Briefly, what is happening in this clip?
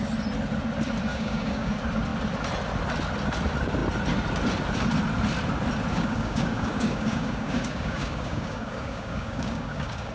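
ChME3 diesel shunting locomotive running light past at low speed.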